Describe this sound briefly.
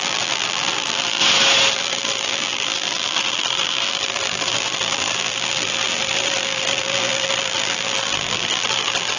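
Dyson vacuum cleaner running steadily, its hose grooming tool drawn through a dog's fur.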